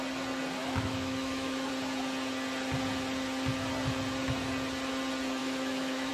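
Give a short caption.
Steady whirring hum of a motor or fan with a constant low tone.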